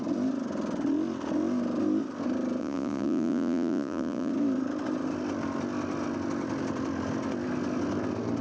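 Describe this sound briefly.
Off-road dirt bike engine running close up under constant throttle changes on a rough trail, the revs rising and falling unevenly.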